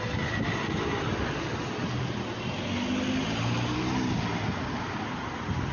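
Car engine running on a street, its engine note swelling and rising a little about two and a half seconds in, with wind buffeting the microphone.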